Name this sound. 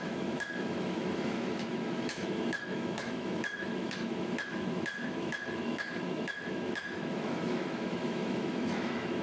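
anvil hammering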